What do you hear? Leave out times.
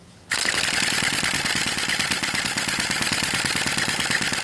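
Two sharp clicks.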